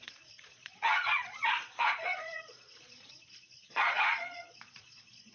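A dog barking: three barks in quick succession about a second in, then another about four seconds in.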